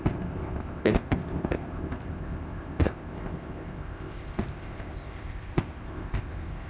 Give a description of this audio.
Traffic Sound, Walking towards market orientation, Fireworks sound, Traditional temple festivals, Sony PCM D50+ Soundman OKM II